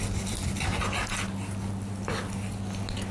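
Chef's knife slicing raw ribeye steak on a wooden cutting board: a few soft cutting strokes and one sharp tap of the blade on the board about two and a half seconds in, over a faint steady low hum.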